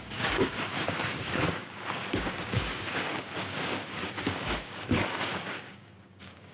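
Bubble wrap and plastic packing crinkling and rustling as it is handled and pulled out of a cardboard box, a busy run of crackles that dies down about five and a half seconds in.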